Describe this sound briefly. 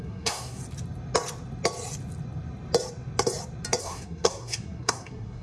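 A utensil scraping and clinking against a metal mixing bowl as a thick creamy chicken mixture is scraped out into a casserole dish.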